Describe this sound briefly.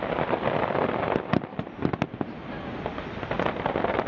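A large fireworks display.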